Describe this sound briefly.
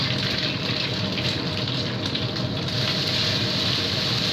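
An egg sizzling as it fries in hot oil in a wok, a steady hiss, with a few taps and scrapes of the wooden spatula stirring it.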